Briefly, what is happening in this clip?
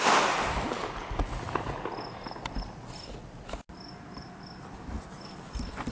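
Fireworks going off.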